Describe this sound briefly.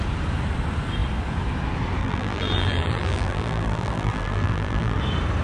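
Steady traffic on a busy city road as cars, motorbikes and auto-rickshaws drive past.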